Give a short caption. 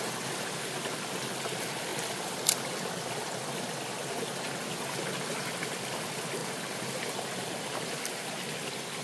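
Small stream running over stones, a steady rushing babble.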